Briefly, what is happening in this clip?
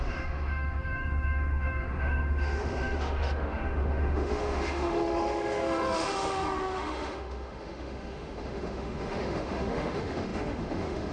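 Diesel freight locomotive blowing its air horn at a grade crossing: a long blast, a short one.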